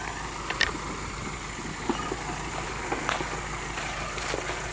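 Vehicle engine running low and steady, with a few scattered short knocks and clicks over it.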